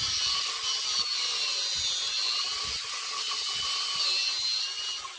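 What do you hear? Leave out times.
Parkside PWS 125 E4 angle grinder running a wire brush over a rusty, painted steel bar: a steady high whine with harsh scratching, louder in a few short passes, stripping off rust and paint.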